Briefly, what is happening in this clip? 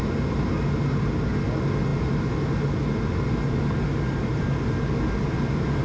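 Steady in-flight cabin noise of an Airbus A220 heard from a window seat over the wing: the deep, even roar of its Pratt & Whitney geared turbofans and rushing air, with faint steady tones running above it.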